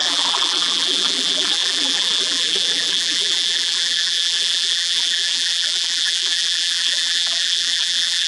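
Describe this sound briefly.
Cicadas giving a continuous high-pitched drone.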